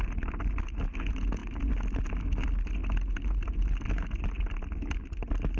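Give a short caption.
Wind buffeting the microphone, with a steady rumble and rattle of small bumps, as a mountain bike with a mounted action camera rides fast along a dirt singletrack trail. The sound is muffled and deep, with no engine note in it.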